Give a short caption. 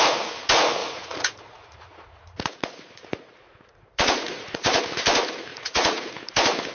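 AR-15-style rifle gunfire with echoing tails.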